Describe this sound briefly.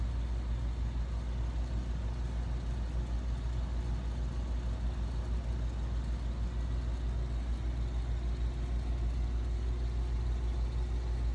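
Steady low rumble with a faint hum, unchanging throughout, with no distinct events.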